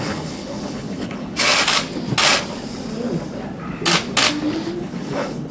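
Stills-camera shutters firing in four short bursts of rapid clicks over a quiet room background.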